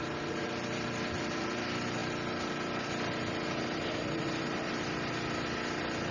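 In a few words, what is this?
hydraulic pump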